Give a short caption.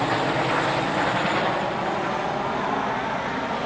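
Chainsaw running at high revs and cutting, its pitch wavering up and down as it loads in the wood, in two long spells. Between the spells there is a steadier, noisier engine sound.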